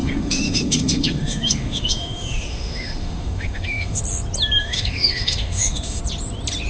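Small birds chirping and twittering: many quick, overlapping calls and a few longer whistled notes, over a steady low rumble.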